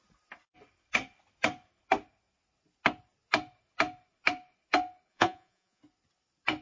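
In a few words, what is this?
wood chopping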